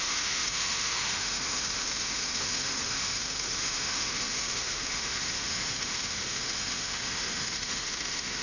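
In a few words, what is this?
power tool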